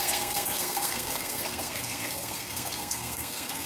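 A steady hiss like trickling water, with faint scattered clicks and a faint steady hum.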